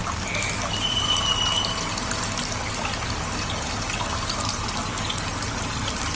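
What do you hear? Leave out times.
Water trickling steadily into a goldfish pond, with a steady low hum underneath.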